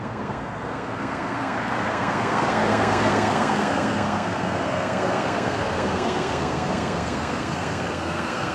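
Street traffic noise: a passing car's tyre and engine sound swells to its loudest about three seconds in, then eases away into a steady traffic hum.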